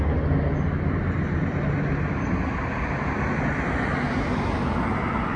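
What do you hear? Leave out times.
Road traffic on a city street: a steady wash of passing vehicles.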